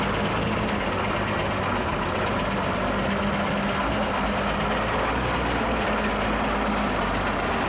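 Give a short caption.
Diesel engine of a 6x6 Mercedes-Benz off-road trials truck running under load as it crawls over rough ground, the revs rising and falling.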